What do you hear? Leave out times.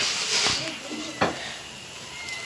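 Wood fire burning in the firebox of a wood-fired stove.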